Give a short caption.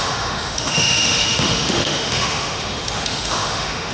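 Badminton hall sounds: scattered sharp hits of rackets on shuttlecocks and short high squeaks of shoes on the court floor, with faint voices in the background.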